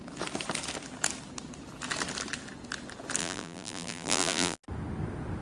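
Clear plastic packaging bag crinkling as a hand handles it, with irregular sharp crackles. Just before five seconds it cuts off abruptly and a steady low background noise follows.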